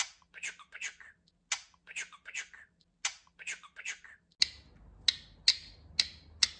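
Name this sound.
budgerigar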